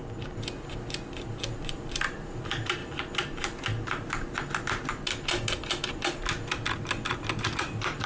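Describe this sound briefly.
Typing on a Dierya 60% mechanical keyboard with Outemu Red linear switches, heard close up. The keys clack with no click.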